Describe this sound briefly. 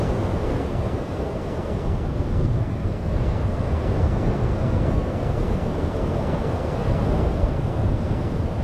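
Wind buffeting the microphone over breaking surf.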